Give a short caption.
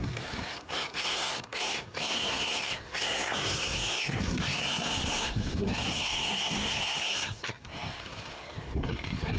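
Radio-controlled Losi Comp Crawler's electric motor and gearbox whining in stop-start spells as it crawls over rock. The pitch rises and falls with the throttle, with brief pauses between spells.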